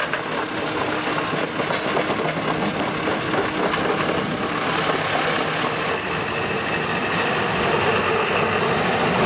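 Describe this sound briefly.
Engine of a CRS-V tracked sonic drill rig running steadily as the rig crawls down a trailer's ramps onto the ground, with a few short knocks along the way.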